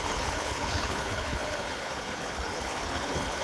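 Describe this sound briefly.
Electric drive motors and gearboxes of a 1/10-scale RC Jagdpanther tank whining, rising and falling in pitch as it drives through deep snow, over a low rumble.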